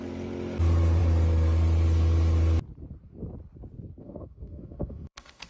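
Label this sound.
ATV engine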